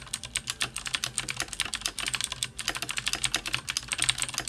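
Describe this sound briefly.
Fnatic Rush G1 mechanical keyboard with clicky Cherry MX Blue switches and no O-rings, typed on. Each key gives a sharp click and bottoms out.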